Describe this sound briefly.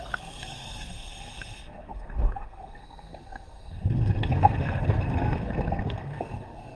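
Scuba diver breathing through a regulator underwater.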